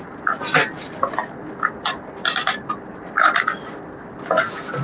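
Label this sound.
rubbing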